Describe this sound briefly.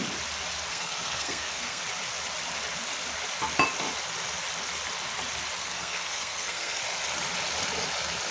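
Chicken pieces in sauce sizzling in a metal wok, a steady frying hiss. Several sharp knocks against the pan break through it.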